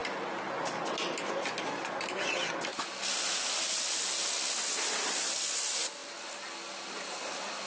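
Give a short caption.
Automated battery-cell assembly machinery working: quick mechanical clicks and clacks of pneumatic grippers and actuators.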